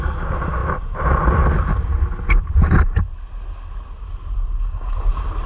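Small waves washing up on a pebble beach, with wind rumbling on the microphone. A few short, sharp knocks or scrapes come about two and a half to three seconds in.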